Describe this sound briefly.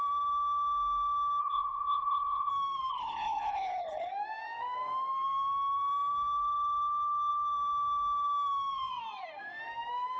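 Police siren wailing.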